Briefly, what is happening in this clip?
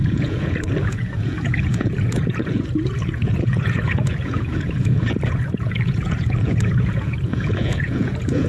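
Steady, muffled rushing of water, as picked up by a camera held underwater, with many small clicks and crackles scattered through it.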